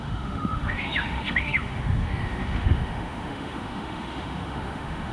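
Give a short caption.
Small birds singing in the open mountain air, with short whistled phrases that swoop up and down and a few long held notes.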